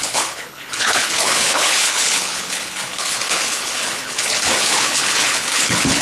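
Clear plastic bag crinkling and rustling around a hard lens case as it is handled and pulled out of a cardboard box, with a dull thump about five and a half seconds in.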